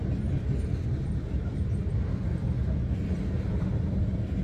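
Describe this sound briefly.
Freight train cars rolling past close by.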